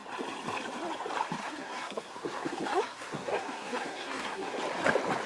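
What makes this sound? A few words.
water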